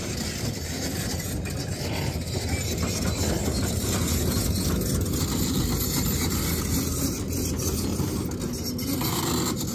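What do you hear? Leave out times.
Excavator's diesel engine running steadily under working load, getting louder for a stretch early on, with scattered knocks as the machine grades and scrapes the ground.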